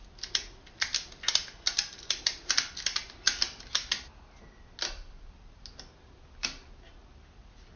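Ratchet buckle of an endless-loop tie-down strap being worked to tighten the strap: a quick run of sharp metal clicks for about four seconds, then a couple of single clicks.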